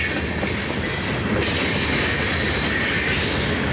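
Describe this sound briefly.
Freight cars of a mixed freight train rolling past: a steady rumble of steel wheels on the rails with clickety-clack over the rail joints.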